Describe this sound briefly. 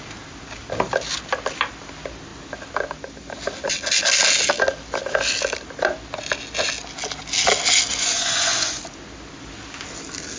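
Hands handling small plastic containers and bottles, with caps clicking and twisting open.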